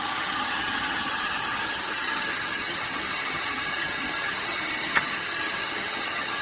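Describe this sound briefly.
Dirt Eater H-class cyclonic industrial vacuum running steadily, sucking through its floor tool as it is pushed over a concrete floor, with a steady high motor whine.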